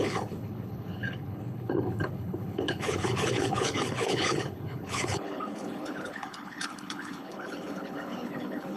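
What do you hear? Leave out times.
Hand plane shaving a teak board in long spells of quick strokes, a dry rasping scrape with short pauses between spells.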